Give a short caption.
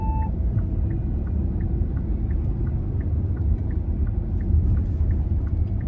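Steady low rumble of a road vehicle on the move, engine and road noise.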